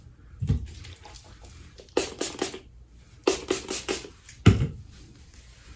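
Quick pumps of a fine-mist spray bottle sprayed onto hair: a fast run of sprays about one and a half seconds in and another run about a second later. A dull thump comes about half a second in, and a louder one right after the second run of sprays.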